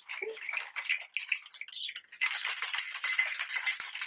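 Ice rattling hard and fast in a metal cocktail shaker, shaken to froth a whiskey sour with egg white. The rattle eases briefly about two seconds in, then carries on steadily.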